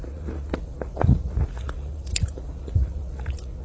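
Edible white chalk coated in cocoa sauce being bitten and chewed: irregular crisp crunches and clicks, the loudest cluster a little over a second in.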